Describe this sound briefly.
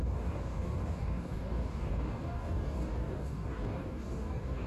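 Las Vegas Monorail train (Bombardier M-VI) running between stations, heard from inside the car: a steady low rumble with a faint constant hum from the drive and a few light bumps along the beam.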